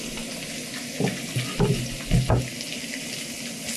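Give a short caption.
Minced garlic, shredded green onion, red paprika and sliced shiitake sizzling in hot oil in a wok as they are stir-fried with a wooden spatula.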